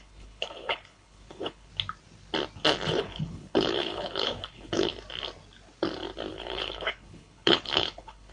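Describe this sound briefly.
A girl making silly noises with her mouth and lips, such as blown raspberries: a string of short, irregular bursts with brief pauses between them.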